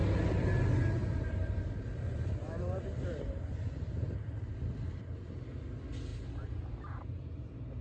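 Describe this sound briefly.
Caltrain diesel commuter trains.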